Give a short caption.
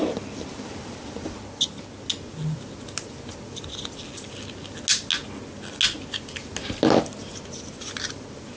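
Small clicks, taps and scrapes of metal watch parts and tools being handled while a Ricoh Dynamic Wide wristwatch is taken apart, as its movement comes out of the case. The sounds are scattered.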